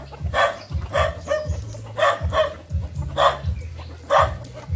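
A dog barking over and over, about two barks a second with a short break near the middle, over a steady low hum.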